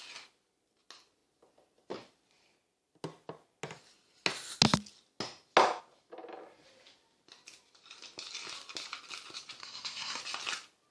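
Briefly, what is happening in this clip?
Freshly activated homemade slime being stirred in a plastic tub.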